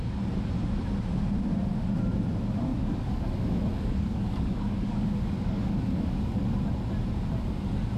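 Cabin noise inside a Boeing 777-300ER: the GE90 engines and airflow as a steady low rumble, unchanging in pitch and level.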